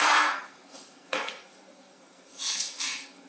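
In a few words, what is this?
cordless drill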